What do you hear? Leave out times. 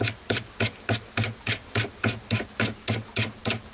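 Steel AR-15 barrel nut being turned off the upper receiver's threads by hand.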